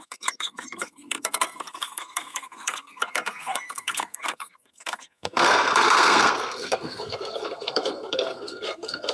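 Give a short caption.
Metal clicks and ticks of a 12 mm T-handle spanner turning the bolts of a Honda CD-70's rear grab rail.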